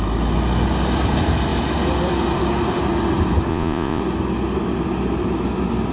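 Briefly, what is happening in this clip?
Diesel engines of a JCB backhoe loader and a tractor running steadily.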